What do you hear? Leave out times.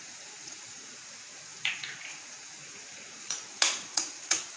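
Eggs being cracked into a pan of cooked capsicum and onion: short sharp taps and cracks of eggshell, several in quick pairs or threes, over a faint steady sizzle from the pan.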